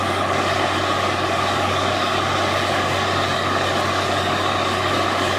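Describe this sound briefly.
Truck-mounted borewell drilling rig running at full load: a steady, unbroken engine and air-compressor drone with a loud rushing hiss over it as compressed air blows water up out of the borehole.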